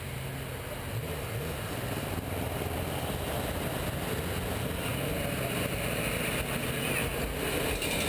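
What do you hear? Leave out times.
Motorcycle engine running at low speed.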